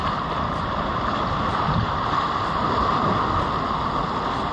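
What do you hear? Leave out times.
Steady rush of wind on the microphone over sea water, with no clear change.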